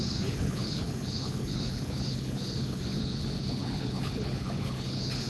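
Insect calling: a shrill, high chirping that alternates between a continuous buzz and evenly spaced short pulses, about two and a half a second, over a steady low hum.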